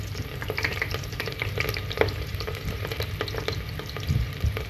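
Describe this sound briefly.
Sliced onions sizzling in hot oil, a steady dense crackle with scattered louder pops.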